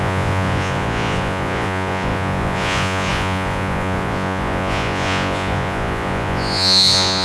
Yonghe, New Taipei City - Firework
Firework, Sony ECM-MS907, Sony Hi-MD MZ-RH1